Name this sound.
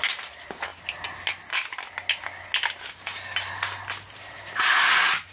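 CO2 blower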